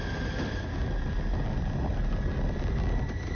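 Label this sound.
car engine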